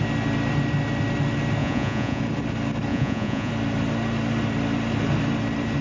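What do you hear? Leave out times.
Hydraulic power unit of a service truck's car-lift platform running steadily under load, a low even hum with a thin constant high whine, as the platform is raised.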